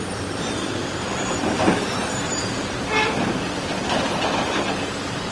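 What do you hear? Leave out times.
Heavy diesel demolition machinery running steadily, a tracked excavator working with a water truck beside it, with scattered crunches and clanks of brick and steel coming down.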